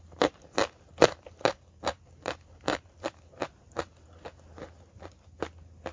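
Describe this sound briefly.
Chunks of eating chalk, dipped in a brown paste, being bitten and chewed close to the microphone.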